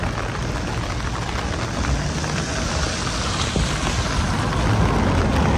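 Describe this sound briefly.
Steady rain falling, with scattered drops ticking.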